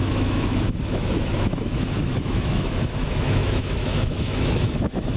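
Wind buffeting the microphone in a steady rush, with a faint low drone underneath from the distant approaching CSX diesel freight locomotive.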